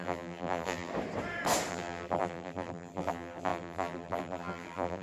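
Wrestling-ring impacts: repeated thuds and slaps of bodies on the canvas and on each other, with one sharp smack about a second in, over indistinct crowd shouting.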